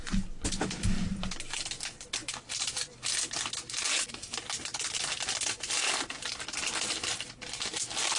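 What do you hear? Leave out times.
The wrapper of a hanger pack of basketball trading cards crinkling and tearing as it is ripped open by hand, in irregular crackles.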